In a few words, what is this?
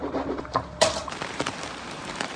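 running water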